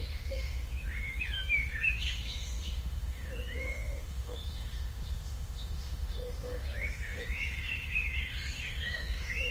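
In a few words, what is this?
birds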